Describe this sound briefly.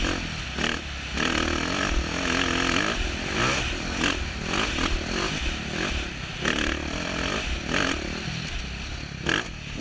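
Dirt bike engine revving up and falling back repeatedly as it is ridden hard over rough ground, with wind rushing over the helmet-mounted microphone.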